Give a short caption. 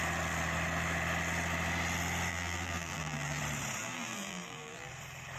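Diesel engine of a large off-road dump truck (Randon RK 430B) running under load as the bed tips.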